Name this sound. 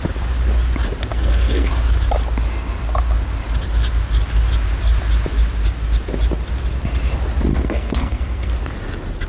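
knife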